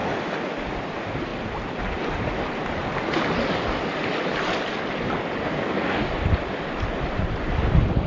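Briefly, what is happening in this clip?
Small waves washing over a shallow rocky reef, with wind on the microphone.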